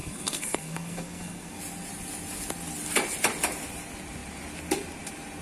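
Alstom Citadis Dualis tram-train running slowly into the platform, giving a low steady hum. A few sharp clicks and knocks come about halfway through.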